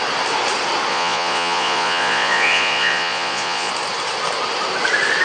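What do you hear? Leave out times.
Tropical forest ambience: a steady hum of insects.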